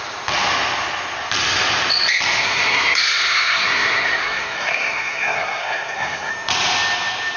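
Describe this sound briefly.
Basketball bouncing on a hardwood gym floor in irregular dribbles, each thud echoing around the empty gym.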